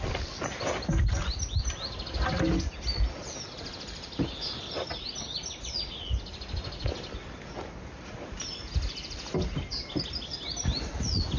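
Small birds chirping and trilling in the background, with short downward-sweeping calls and rapid trills coming every second or two. Scattered light knocks and rustles sound underneath.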